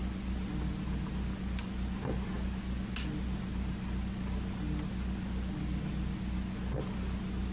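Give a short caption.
A phone buzzing non-stop with incoming calls: a steady low buzz with a regular pulsing throb underneath, broken by a few faint clicks.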